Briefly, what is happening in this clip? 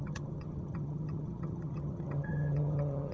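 Fiat Toro 1.8 Flex's four-cylinder engine and road noise heard from inside the cab at highway speed, with a light regular ticking.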